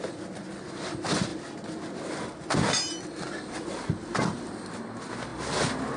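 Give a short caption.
Inner tube being worked out of a tubed Land Rover wheel's off-road tyre by hand: irregular knocks and clunks as the tyre and wheel are handled, with rubber rubbing and rustling, over a steady low hum.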